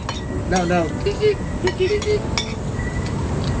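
Spoons and cutlery clinking against plates and a cooking pot while people eat: a scatter of short, sharp clicks.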